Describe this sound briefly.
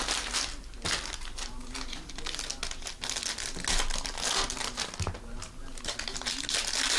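Shiny foil trading-card pack wrappers being torn open and crinkled by hand, a run of irregular crackling rips one after another.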